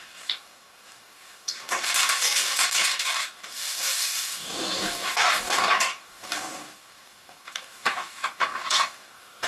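Kitchen dishes and cutlery clattering: a metal fork on a plate and crockery being handled, in scattered bursts of clinks. The sharpest clink comes about five and a half seconds in.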